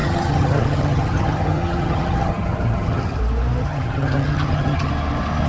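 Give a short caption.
Case tractor engine running steadily under load while pulling a seed drill across the field, heard from inside the cab.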